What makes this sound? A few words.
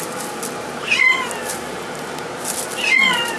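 kitten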